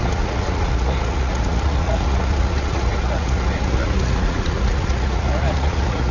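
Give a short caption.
Light airplane's engine and propeller drone heard inside the cabin, steady throughout.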